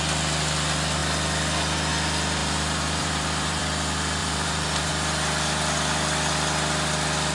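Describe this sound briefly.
Ride-on deep drill aerator's engine running at a steady speed.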